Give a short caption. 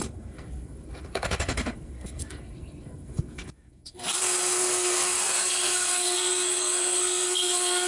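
Plunge router running at steady speed while cutting a circle in a board, a steady whine with several fixed tones, broken by edits.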